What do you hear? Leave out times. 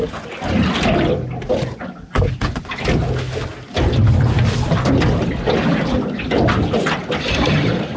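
Knocks and thuds on a small boat's deck and hull, with water sloshing against the hull.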